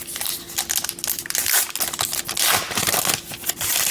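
A 2016 Topps Gypsy Queen baseball card pack's plastic wrapper being torn open and crinkled by hand, in a run of irregular crackles. The loudest rips come a little under two seconds in and again near three seconds in.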